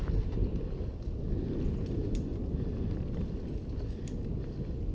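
Mountain bike running fast down a rough dirt trail: a steady rumble of wind on the microphone and trail vibration, with a couple of sharp rattling clicks from the bike.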